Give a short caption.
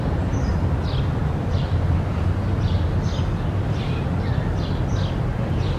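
Outdoor ambience.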